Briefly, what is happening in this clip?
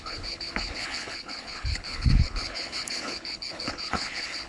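Insects chirring steadily in dry summer grass, a high, fast-pulsing buzz. A few sharp knocks and low thuds stand out above it.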